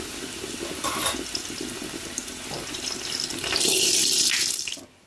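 A kefir-dough flatbread frying in hot oil in a cast-iron pan, a steady sizzle. About four seconds in it swells into a louder hiss as a fork prods the bread, then stops abruptly.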